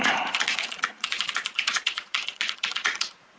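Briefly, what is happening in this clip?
Typing on a computer keyboard.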